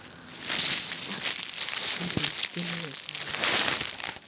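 Grass blades rustling and brushing against the microphone: a loud crackly hiss from about half a second in that drops away near the end.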